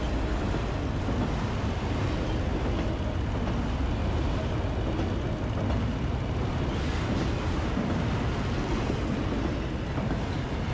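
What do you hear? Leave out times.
Freight train rolling by at speed: a steady, loud rumble of wheels on rail, with a few faint clicks.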